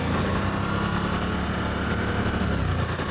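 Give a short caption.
Motorcycle engine running hard through a curve.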